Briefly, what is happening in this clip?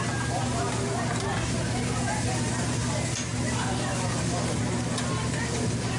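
Fried rice sizzling on a hot steel hibachi griddle as a metal spatula stirs and scrapes it, with a few sharp clicks of the spatula against the plate. A steady low hum runs underneath.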